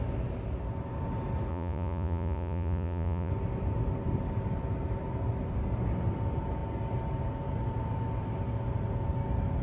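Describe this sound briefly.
Steady mechanical rumble with faint, constant humming tones and no distinct events.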